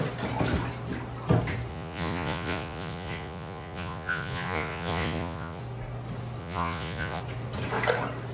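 A hand sloshing and scrubbing through a bathtub full of soapy water, with irregular small splashes, over a steady low hum.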